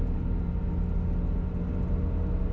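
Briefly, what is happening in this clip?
Car engine and tyre noise heard inside the cabin while driving at a steady speed: a steady low rumble.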